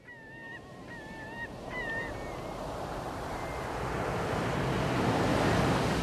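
Wind and sea noise that swells and then eases, with a few short honking bird calls in the first couple of seconds and one more near the end.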